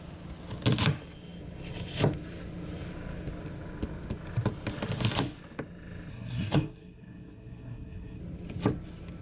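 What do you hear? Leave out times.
Kitchen knife slicing a white onion on a plastic cutting board.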